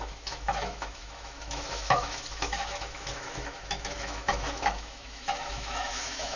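Egg omelette sizzling as it fries in oil in a black pot, with a metal spatula scraping and tapping against the pot a number of times as the omelette is worked and folded over.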